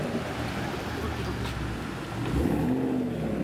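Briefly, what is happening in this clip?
Rally cars' engines running as they drive past on a city street.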